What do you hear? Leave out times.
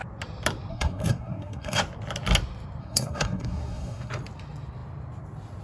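A run of sharp, irregular clicks and knocks from keys and a door deadbolt as an apartment front door is unlocked and pushed open, with a low steady hum underneath.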